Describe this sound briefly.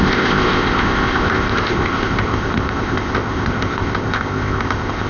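Motorcycle riding at speed: heavy wind rush on the mounted camera's microphone mixed with engine and road noise, steady throughout.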